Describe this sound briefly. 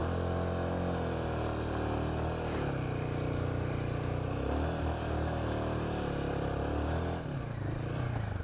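Royal Enfield Himalayan 450's single-cylinder engine running while the bike is ridden, its pitch rising and falling with the throttle.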